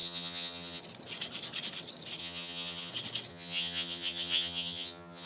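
A small file rasping in quick back-and-forth strokes over the freshly cut glass edge of a wine bottle neck, in several runs broken by brief pauses, smoothing the sharp rim into a bottleneck slide.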